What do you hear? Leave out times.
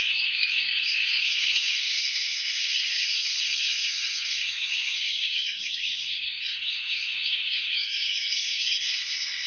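Several Spanish Timbrado canaries singing at once in their cages: a continuous chorus of rapid, high trills and rolls that shift from one phrase to the next.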